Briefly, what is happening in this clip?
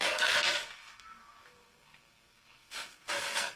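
Stainless steel dog bowl clattering.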